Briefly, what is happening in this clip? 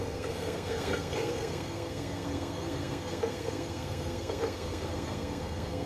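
Wooden spatula stirring a thick curry in a metal pot.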